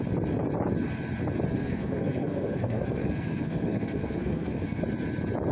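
Truck engine running steadily to power a truck-mounted crane, mixed with wind buffeting the microphone.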